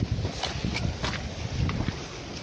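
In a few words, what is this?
footsteps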